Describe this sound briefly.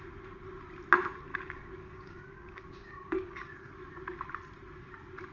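A ladle stirring vegetable soup in a metal pot, the broth sloshing.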